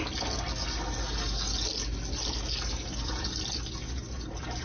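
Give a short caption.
Fish sauce pouring in a steady stream from plastic bottles into a pot that already holds liquid, splashing as it fills, with a few short knocks from handling the bottles.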